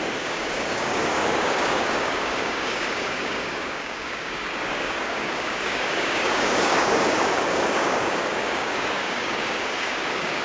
Berck - Plage
Ambiance estivale